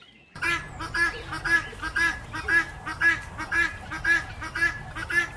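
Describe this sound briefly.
Helmeted guineafowl calling.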